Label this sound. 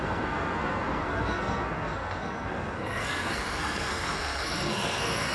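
toy drone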